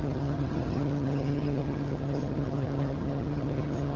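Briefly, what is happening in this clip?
Steady road noise inside a moving vehicle's cabin: the engine and tyres running evenly at a constant speed on a paved road.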